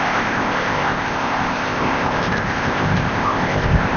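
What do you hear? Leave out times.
Steady road and wind noise inside the cabin of a moving car.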